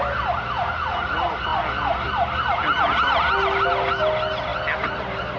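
Ambulance siren in a fast yelp, rising and falling about three times a second, fading out after about four seconds.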